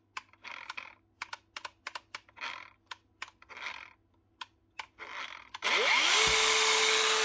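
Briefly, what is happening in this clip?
DeWalt 54V FlexVolt brushless cordless angle grinder: its switch is clicked over and over, and the motor gives only short stuttering bursts instead of running.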